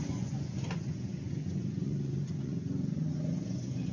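An engine running steadily close by, a low even drone, with a few sharp snips of kitchen scissors cutting through a fish, the loudest about a second in.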